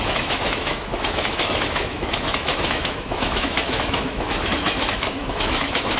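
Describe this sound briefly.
Freight train of tank wagons passing a level crossing at close range: a loud, steady rumble and clatter of wheels, with a regular beat of wheelsets over rail joints.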